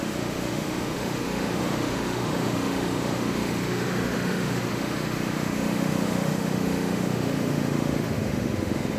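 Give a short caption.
Toro 521 snowblower's 5 hp Tecumseh single-cylinder engine running.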